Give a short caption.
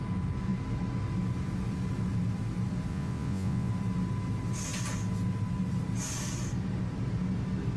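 45WE electric multiple unit running, heard inside the driver's cab: a loud steady low rumble.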